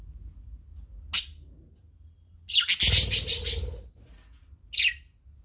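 Pet budgerigar chirping: a short high chirp about a second in, then a rapid run of chattering calls lasting about a second, and one more short chirp near the end.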